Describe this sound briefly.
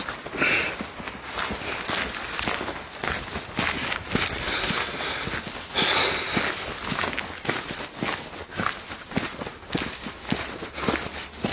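Footsteps of a person walking along a dirt forest path: a long run of soft steps.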